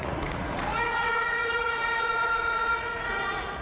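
Noise from a crowd, then a single steady horn note, rich in overtones, held for about two and a half seconds from about a second in.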